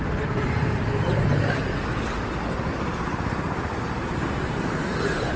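City street traffic: a steady wash of passing vehicles, with one louder low rumble of a vehicle going by about one and a half seconds in.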